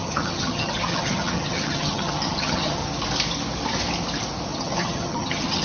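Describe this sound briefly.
Kitchen tap running into a basin in the sink while eggs are scrubbed by hand with a sponge under the stream, with small splashes and knocks.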